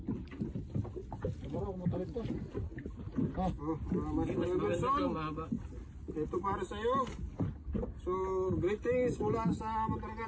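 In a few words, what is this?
censor bleep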